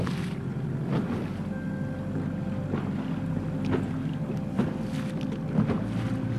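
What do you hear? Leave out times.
Rigid inflatable boat's motor running steadily under way.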